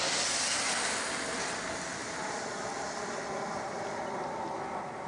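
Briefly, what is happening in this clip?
Road traffic passing close by.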